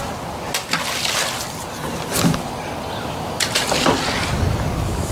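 Water lapping gently against a wooden dock and a moored boat, with a few short clicks and knocks, and a soft splash about two seconds in as a thrown ball of pond-bacteria formula lands in the pond.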